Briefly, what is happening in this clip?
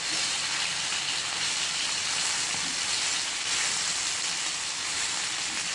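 Chicken 65 pieces, coated in gram-flour masala, frying in hot oil in a pan with a steady sizzle while a spatula stirs and turns them.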